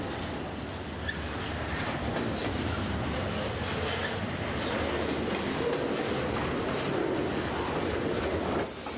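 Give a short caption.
Double-stack intermodal well cars rolling slowly past on jointed track: steady wheel-and-rail rumble and clatter, with a few brief high squeals from the wheels.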